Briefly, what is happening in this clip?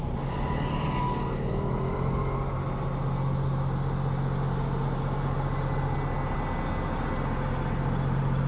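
Busy street traffic with a red double-decker bus running close by.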